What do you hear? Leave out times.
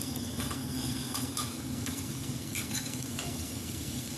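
Diced onion and minced garlic sizzling in fat on a teppanyaki steel griddle, steady throughout. Metal spatulas scrape and tap against the plate now and then as they stir and push the food, over a steady low hum.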